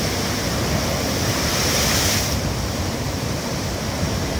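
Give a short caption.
Heavy surf in a rough sea: breakers crashing and washing over shoreline rocks in a continuous rush of water, swelling louder a few times as big waves break. Wind buffets the microphone.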